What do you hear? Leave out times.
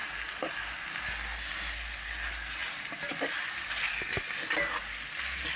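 Chicken pieces sizzling in oil with fried onions, ginger and garlic in an aluminium pot over medium heat, stirred with a metal spoon that scrapes and clinks against the pot.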